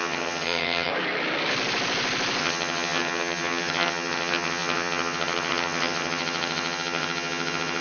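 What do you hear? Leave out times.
A mounted machine gun firing in a long, rapid stream against the engine of a German reconnaissance airplane.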